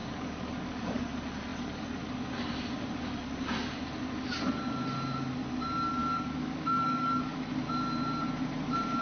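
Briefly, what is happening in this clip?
Garbage truck's diesel engine running steadily, with several loud clanks from its work at the bins.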